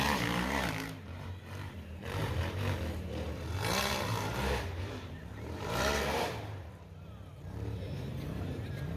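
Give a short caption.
A UTV engine revving hard and unevenly, rising and falling again and again as the side-by-side climbs a rock slope, with occasional clatter and knocks. Spectators talk and shout over it.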